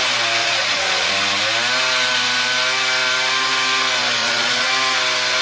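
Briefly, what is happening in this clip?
Husqvarna chainsaw running under load as it cuts into a log on a dull chain, its engine pitch sagging and recovering several times as the bar bites into the wood.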